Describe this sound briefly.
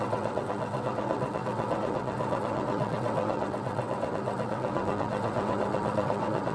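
Milling machine with a slitting saw cutting a slot into a steel sleeve: a steady machining run with a fast, even chatter of the saw teeth in the cut.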